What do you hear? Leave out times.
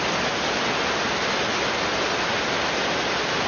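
Heavy rain falling steadily, a dense even hiss.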